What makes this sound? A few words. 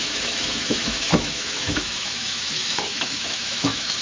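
frying pan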